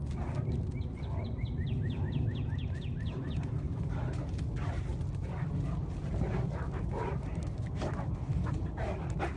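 Two large dogs play-wrestling, with dog growls, yelps and panting amid scuffling. Steady low wind rumble on the microphone underneath.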